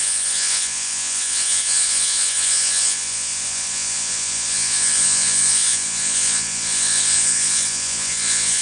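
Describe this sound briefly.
Rotary tool with a fiberglass cutoff wheel grinding into a model locomotive's metal truck side frame with a steady whine and hiss, dipping briefly several times as the wheel comes off the metal.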